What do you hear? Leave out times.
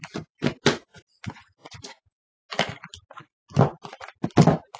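Packaging being handled while a charging cable and power adapter are unpacked: a run of rustles and sharp clicks.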